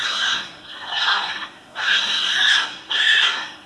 Sound effects > Animals
An angry raccoon or two in the woods at night near my home in Kentucky, at the time. No provocation or abuse occurred, I promise. I just woke up and heard the little guys mad at each other outside.